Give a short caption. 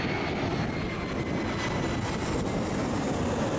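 Jet airliner engines running, a steady rumble with a thin high whine over it.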